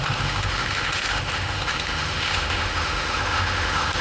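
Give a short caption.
Battery-powered motorized toy train engine running along plastic track.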